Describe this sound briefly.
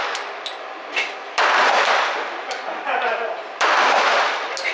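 Springfield Armory 1911-pattern semi-automatic pistol firing.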